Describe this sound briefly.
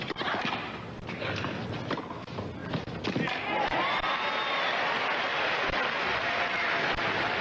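A tennis rally.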